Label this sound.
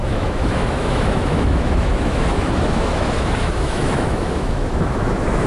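ocean waves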